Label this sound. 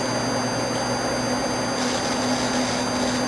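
servo motor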